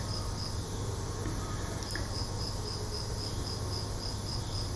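A cricket chirping in a high, evenly pulsed trill that breaks off shortly after the start and resumes about two seconds in, over a low steady hum.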